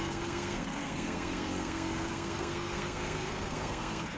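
Honda CB100 motorcycle's small single-cylinder four-stroke engine running at a steady cruise under the rider, its pitch holding nearly constant, with road and wind noise over it.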